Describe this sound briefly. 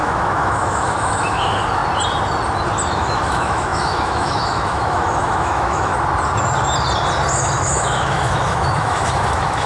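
Woodland birds chirping in short scattered phrases over a steady rushing background hiss.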